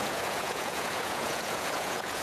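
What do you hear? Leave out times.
Steady rushing and splashing of water from stone spouts pouring into a spring-fed bathing pool.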